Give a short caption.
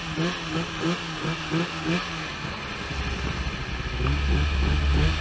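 Snowmobile engine running at low revs with a rhythmic pulse.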